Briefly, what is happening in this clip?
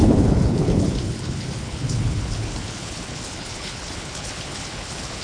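Heavy rain falling steadily on garden foliage and lawn during a thunderstorm. Thunder rumbles several times.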